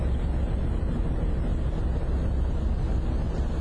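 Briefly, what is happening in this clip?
Large passenger ferry underway, heard from its open deck: a steady low rumble with heavy wind noise on the microphone.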